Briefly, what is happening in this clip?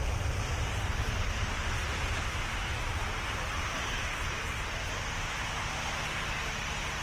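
Boeing 757-200 freighter's twin jet engines at takeoff thrust: a deep, steady rumbling roar that fades as the aircraft accelerates down the runway away from the listener.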